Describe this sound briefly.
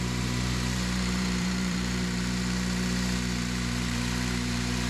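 Honda Civic FN2 Type R's 2.0-litre four-cylinder engine catching on its first start after an Injen cold air intake was fitted.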